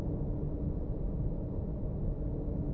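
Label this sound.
car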